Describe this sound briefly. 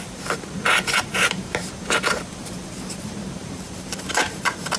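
Plastic pen tip scratching and crumbling pressed eyeshadow powder in a palette pan.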